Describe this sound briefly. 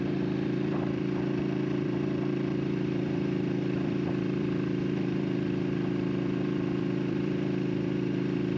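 Ducati Panigale V2's 955 cc Superquadro V-twin running at a steady pitch through an Akrapovic exhaust.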